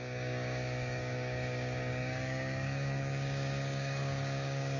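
Fire pump engine running hard and steady at high revs, driving water through the hose lines to the jets. Its pitch creeps up slightly, then drops near the end.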